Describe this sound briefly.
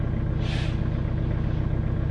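Engine of a Lesnik-Master tracked all-terrain vehicle running steadily at idle, its pitch unchanging, with a few brief clicks or knocks over it.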